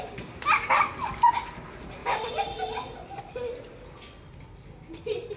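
Water spraying from a hose and splashing onto a wet stone floor, with young children's voices calling out over it, about half a second in and again around two and a half seconds in.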